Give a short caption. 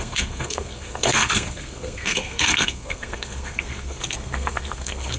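Metal ladle clinking and scraping against a cooking pot while stirring soup.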